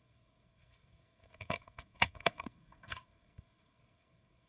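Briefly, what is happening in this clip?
Handling of a plastic DVD case: scattered sharp clicks and light knocks as the disc is pried off its centre hub and the case is moved about.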